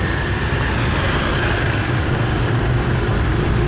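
Steady outdoor street noise with a continuous low rumble, as of motorbike traffic on the road.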